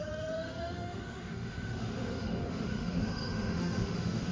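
Helicopter engine starting up, its whine rising in pitch and levelling off near the end over a low rumble, as the rotor begins to turn.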